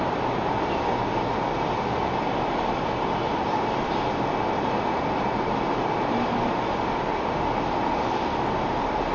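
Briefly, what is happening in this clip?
Steady, unbroken noise of a dairy milking parlor's milking equipment running while cows are milked.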